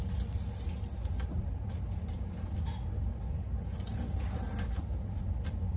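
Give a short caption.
Blue painter's tape being peeled off painted wood, giving faint, scattered crackles and squeaks over a steady low rumble.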